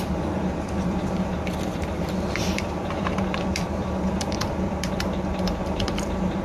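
Irregular small clicks and taps as a Samsung Galaxy S20 motherboard is lowered into its frame and pressed into place with fingers, one sharper click about three and a half seconds in. A faint steady hum lies underneath.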